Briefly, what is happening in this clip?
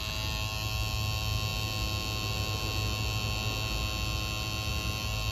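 Tattoo machine running with a steady electric buzz as the needle works ink into skin, its pitch shifting slightly now and then.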